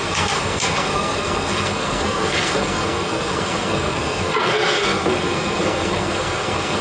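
Metal clinks of a steel glassblowing blowpipe being handled at an open pot furnace: two light clinks near the start and a louder metallic clatter lasting about half a second near the middle. A steady hiss runs underneath.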